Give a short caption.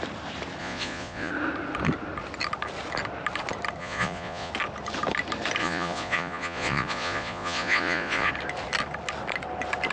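Footsteps and rustling through short field grass as the camera is carried, irregular and uneven.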